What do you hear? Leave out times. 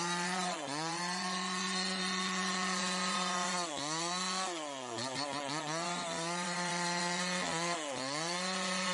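Two-stroke chainsaw running at high revs with a steady tone.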